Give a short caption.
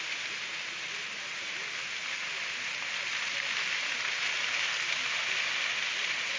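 Grass fire burning across a paddock: a steady crackling hiss from the flame front.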